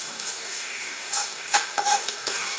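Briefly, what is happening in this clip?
Browned sliced onions sizzling in oil in a nonstick kadai while a steel spoon stirs them, scraping the pan with irregular clinks.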